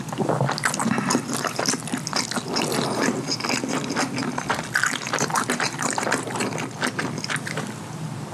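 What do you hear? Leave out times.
Close-miked wet chewing and lip-smacking of a cheese-sauce-covered chili cheese dog: a dense run of sticky clicks and smacks.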